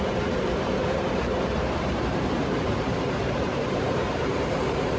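Water from a car wash tunnel's overhead spray arch beating down on a car's body as a steady rushing hiss, with a faint steady hum beneath it.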